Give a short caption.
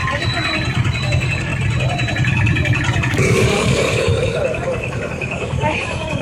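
Two-wheeler engines idling, with street traffic rumbling and people talking over them.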